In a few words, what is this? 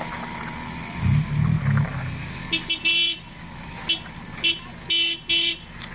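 vehicle horn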